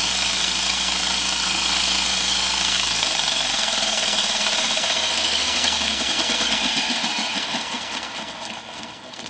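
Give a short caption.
Electric belt sander running while the cut end of a copper pipe is held against the belt to take the burr off its outside edge.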